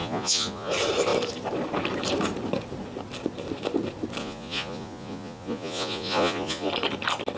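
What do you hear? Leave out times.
Close-miked eating: a person chewing and biting thick potato noodles and tofu, with many small sharp, clicky mouth noises coming irregularly throughout.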